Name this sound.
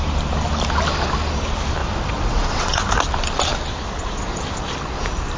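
water splashing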